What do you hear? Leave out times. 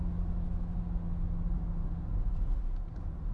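Inside the cabin of a 2002 BMW 530d (E39) on the move: its 3.0-litre straight-six turbodiesel running over a steady low rumble of road and tyre noise.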